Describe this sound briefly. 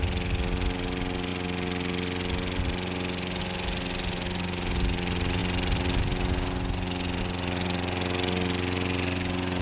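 Walk-behind rotary lawn mower's small engine running steadily at an even speed while cutting grass.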